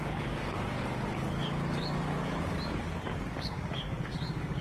Ln., Jinhe Rd., Zhonghe Dist., New Taipei City - Bird calls
Bird calls
Sony Hi-MD MZ-RH1+Sony ECM-MS907
New Taipei City, Taiwan, 14 February 2012, ~16:00